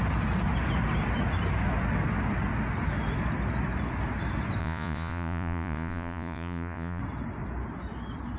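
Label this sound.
birds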